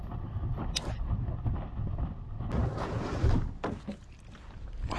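Wind buffeting an action camera's microphone as an uneven low rumble, with a sharp knock about a second in and a rustling, knocking burst a little past the middle.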